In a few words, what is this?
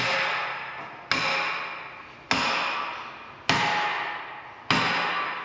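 hammer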